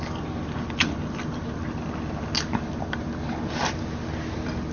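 Close-up eating sounds: biting and chewing food eaten by hand, with a few short sharp crunches or clicks about one, two and a half and nearly four seconds in.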